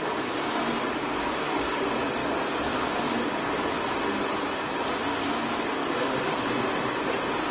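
UV flatbed inkjet printer running, its print carriage with the curing lamp sweeping back and forth across a plastic sheet: a steady mechanical whirr and hiss that swells and dips about once every 1.2 seconds, with each pass.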